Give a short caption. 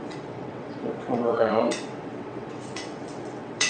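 Light metallic clicks and clinks from handling bicycle cables and components in a work stand.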